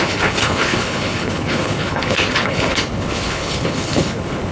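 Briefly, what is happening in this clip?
A sheet of printer paper being folded by hand into a dart paper airplane: irregular rustling and crinkling, with sharp crackles as folds are made and creased.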